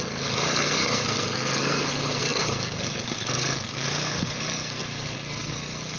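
Small 125cc four-stroke quad (ATV) engine running at a steady, low-throttle drone as the quad drives across grass, growing fainter in the second half as it pulls away.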